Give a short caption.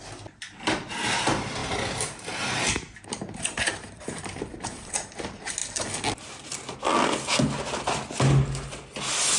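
Irregular handling noises: dull knocks and thuds with stretches of rubbing and scraping between them, as objects are moved and set down on a hard surface.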